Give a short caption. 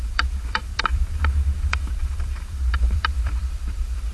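Low wind rumble buffeting a handheld camera's microphone.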